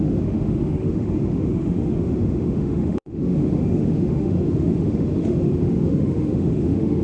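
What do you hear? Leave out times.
Steady low cabin drone of a Boeing 737-900ER in cruise: its CFM56 jet engines and the airflow over the fuselage, heard from a window seat.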